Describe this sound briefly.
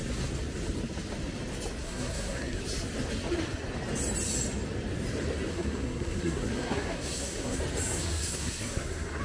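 Norfolk Southern freight train rolling past close by, its tank cars, boxcars and covered hoppers making a steady low rumble with a continuous rapid clatter of steel wheels on the rails.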